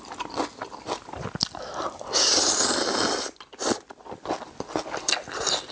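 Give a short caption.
Close-miked eating of spicy instant ramen.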